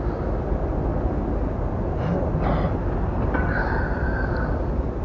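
Steady outdoor background rumble and hiss, with a thin high tone held for about a second some three and a half seconds in.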